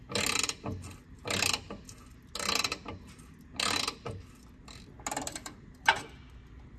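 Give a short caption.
Ratchet wrench clicking in short bursts as it backs out the rusty bolt holding the fuel filter bracket.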